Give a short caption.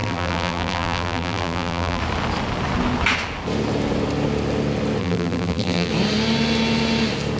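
Steady rain hiss, the sound changing abruptly several times between shots.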